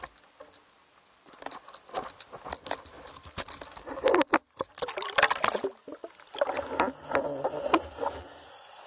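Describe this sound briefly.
Water splashing and knocking against a homemade underwater camera enclosure as the rig moves through the water's surface.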